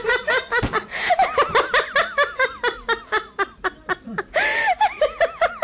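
Loud, hearty laughter: a fast, steady run of short 'ha-ha' pulses, broken by two breathy bursts about one and four and a half seconds in.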